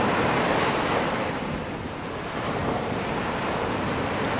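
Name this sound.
waves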